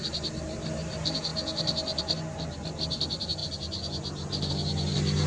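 Chorus of frogs calling: runs of rapid, high-pitched pulsed trills, each about a second long, repeating over and over above a low steady hum.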